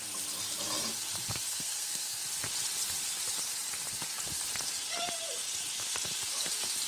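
Mutton pieces and onion sizzling in hot oil in a pressure cooker, with scattered clicks of a metal spatula against the pot.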